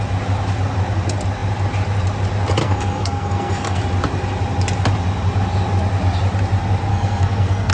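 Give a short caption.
A steady low drone, with scattered light clinks of porcelain bowls, spoons and a metal noodle strainer as bowls of noodle soup are made up.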